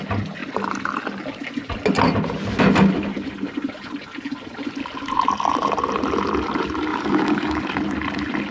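Tea poured in a high stream from a silver Moroccan teapot into a glass, starting about five seconds in and running steadily for several seconds. Before it, a couple of sharp clinks.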